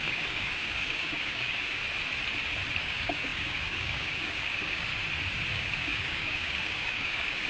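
Steady hiss of rain falling on the forest during a thunderstorm, with a faint low rumble underneath.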